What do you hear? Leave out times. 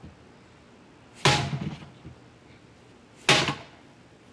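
A wooden stick smashed down onto the top of a wooden cabinet.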